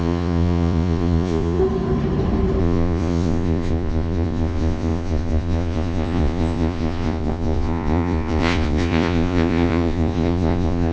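Hankai Tramway Mo161 tram running, its nose-suspended traction motors and gears giving a steady hum over the rumble of wheels on rail. There is a sharp clatter about eight seconds in.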